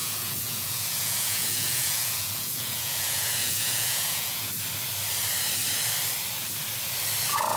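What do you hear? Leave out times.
Compressed-air paint spray gun hissing while spraying.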